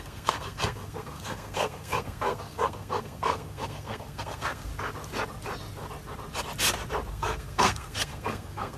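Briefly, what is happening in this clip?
Labrador retriever chewing and mouthing a plush toy: many short wet clicks and smacks of the mouth.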